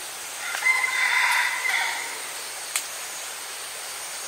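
A rooster crowing once, starting about a second in and lasting a little over a second, with a couple of faint sharp clicks.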